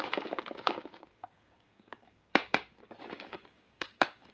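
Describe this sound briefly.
Hard plastic being handled.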